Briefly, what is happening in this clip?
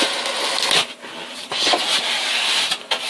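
Styrofoam packing squeaking and scraping as it is worked off a new sewing machine.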